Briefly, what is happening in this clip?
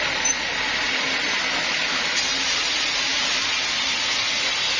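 Sawmill machinery running with a steady mechanical drone.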